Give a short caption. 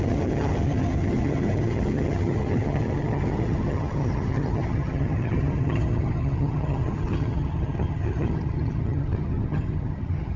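An EMD GP9RM diesel-electric locomotive passing slowly with a covered hopper car.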